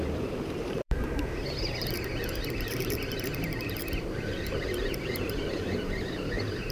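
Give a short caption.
Steady outdoor wind and sea noise with scattered light clicks and handling sounds from a spinning rod and reel being cranked during a lure retrieve.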